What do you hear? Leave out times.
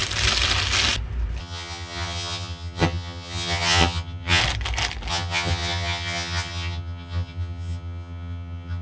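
Plastic piping bag crinkling and rustling in the hands as stiff churro dough is scooped into it with a spatula, in irregular bursts with a few sharp clicks. A steady low hum runs underneath.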